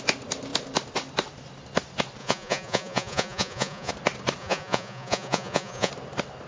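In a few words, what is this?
hand saw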